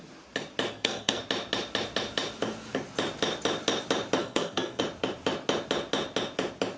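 Fast, evenly spaced knocking, about five strikes a second, starting about half a second in and keeping a steady rhythm.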